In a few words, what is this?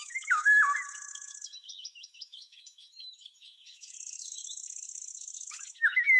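bird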